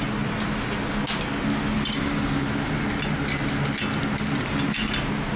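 Scattered light metallic clicks and taps as bike parts and motor-mount hardware are handled, a few seconds apart, over a steady low background hum.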